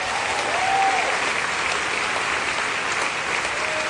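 Concert audience applauding, a dense steady clapping with a few brief voices calling out over it.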